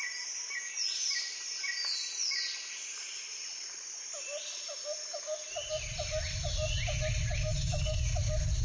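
Natural ambience of chirping birds and insects, with repeated falling chirps and a quick run of pulsing calls near the middle. About five and a half seconds in, a deep volcanic rumble begins under them and grows steadily louder.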